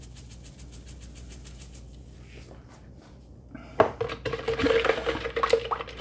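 Black pepper grinder being twisted, a fast, even run of faint clicks for about two seconds. About three and a half seconds in, a spoon starts stirring and scraping the sauce in a plastic measuring jug, louder.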